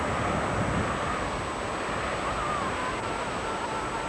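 Steady wind and sea surf with no speech, with faint wavering tones that rise and fall in pitch through the second half.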